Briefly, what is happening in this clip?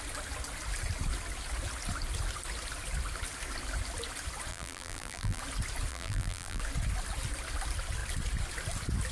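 Small brook babbling over shallows: a steady, gentle rush of water, with irregular low rumbles now and then.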